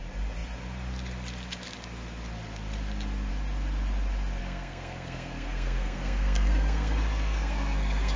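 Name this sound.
vehicle engine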